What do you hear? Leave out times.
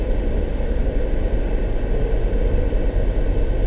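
A car driving: steady tyre and engine noise with a low rumble.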